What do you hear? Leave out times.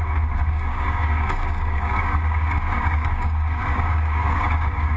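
Gilera Runner 180 scooter engine running at road speed, its pitch rising and falling gently with the throttle, under a steady low rumble of wind on the microphone.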